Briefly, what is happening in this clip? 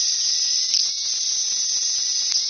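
Makita UC012G 40V cordless chainsaw running at full speed under load, its chain cutting through a 25 cm log.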